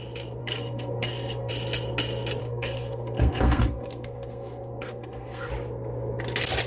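Metal screw-down phone back-glass clamp being opened: a quick run of small metallic clicks as its screws are turned, then one heavier metal knock about three and a half seconds in, and a short scrape near the end as the plate comes away.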